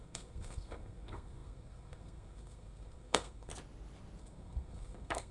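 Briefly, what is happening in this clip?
Deck of oracle cards being shuffled by hand.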